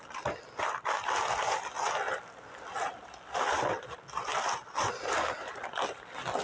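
Paper and small items rustling, crinkling and scraping as someone rummages through a stash of paper cake toppers, with irregular crinkles and light knocks, the loudest about three and a half seconds in.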